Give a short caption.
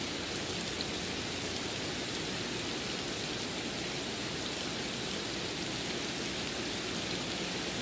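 Steady rain falling, with a few sharper single drop ticks here and there.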